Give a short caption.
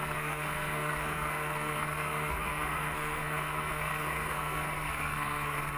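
A 250 cc sport motorcycle's engine running at steady road speed, heard from a camera mounted on the bike, with a loud rush of wind over the microphone.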